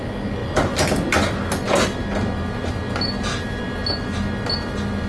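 Steady electrical hum inside a train driver's cab, with a short run of sharp clicks and knocks about half a second in, then three short faint high beeps in the second half.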